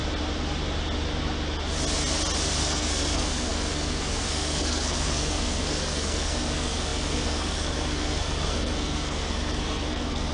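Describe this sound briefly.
Stationary WAP-4 25 kV AC electric locomotive's auxiliary machinery running: a steady low hum under a loud drone.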